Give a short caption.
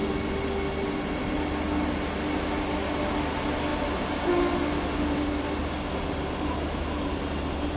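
Vande Bharat Express electric trainset rolling along a station platform.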